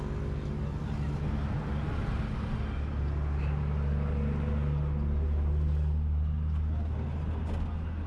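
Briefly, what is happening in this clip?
Road traffic and engine noise.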